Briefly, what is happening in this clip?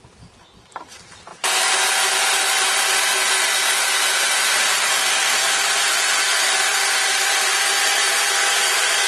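Stihl electric chainsaw running and cutting along a round log, its motor whine dipping in pitch now and then.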